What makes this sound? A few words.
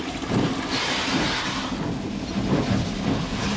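steam locomotive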